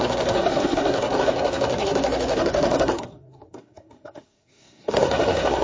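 Sewing machine running fast in free-motion stitching, its needle going up and down in a rapid even rhythm. It stops about two and a half seconds in, leaving a couple of seconds of near quiet with a few faint clicks, then starts stitching again near the end.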